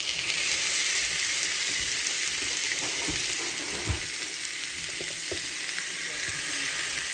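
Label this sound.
frying steak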